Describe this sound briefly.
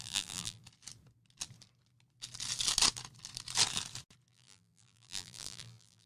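Plastic trading card pack wrappers being torn open and crinkled in three bursts with short pauses between, the last one weaker.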